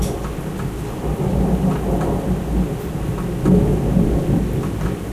STE-036-nice thunder
Recording of a storm rumbling.